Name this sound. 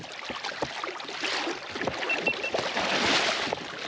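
water splashing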